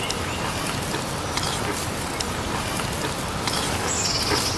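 Soft rustling of grass and rope as hands work at a rope binding, with a few faint clicks over a steady outdoor hiss; a bird chirps near the end.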